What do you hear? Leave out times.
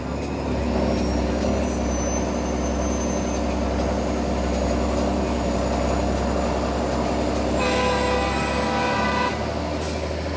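Heavy truck's diesel engine running steadily while driving, heard from inside the cab of an International 9900i.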